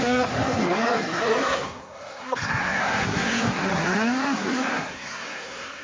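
Race snowmobiles' two-stroke engines revving hard as the sleds speed past close by, the pitch rising and falling with the throttle. The sound changes abruptly a couple of times as one sled gives way to another.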